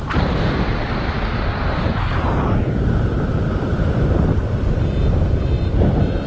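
Wind rushing and buffeting over the camera microphone in paraglider flight. From about five seconds in, a variometer gives short, repeated high beeps.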